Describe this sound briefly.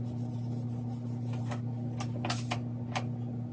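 Charcoal scratching faintly across drawing paper in shading strokes, over a steady low hum.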